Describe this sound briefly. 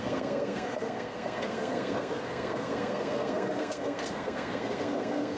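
Aurizon diesel-electric freight locomotives, led by an ACC class unit, passing close by: a steady heavy rumble of engines and wheels on rail.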